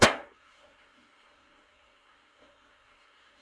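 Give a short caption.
Sharp clanging strikes, like metal being hit.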